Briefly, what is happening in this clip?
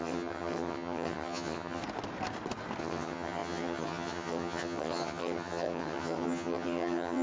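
Indistinct voices of a group outdoors, with many short scattered clicks and taps of footsteps on a paved path.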